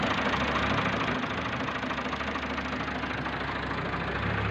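Ford 4600 tractor's three-cylinder diesel engine idling steadily, with the usual diesel knock.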